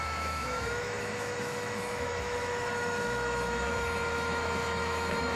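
Electric drive motor of a model railroad turntable whining steadily as the bridge rotates. It steps up in pitch about a second in, as the speed is turned up, then holds even.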